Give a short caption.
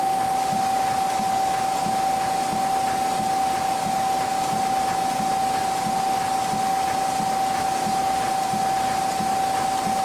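A Tymi Ustar-102 sheet-fed UV spot coater running in production.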